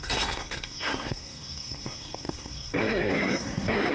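A few sharp, distant-sounding cracks like gunshots in the first second and a half, then a short, louder burst of noise about three seconds in.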